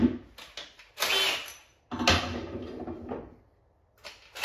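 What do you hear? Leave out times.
Cordless drill run in several short bursts.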